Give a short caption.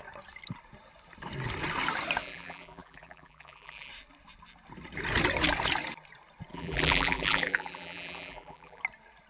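A diver breathing through a regulator underwater.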